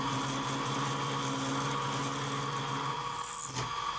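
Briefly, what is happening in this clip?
A mini mill's 3/8-inch end mill cutting Delrin plastic in a full-width, 3/8-inch-deep pass at low spindle speed: a steady machining drone and whine, chattering a little.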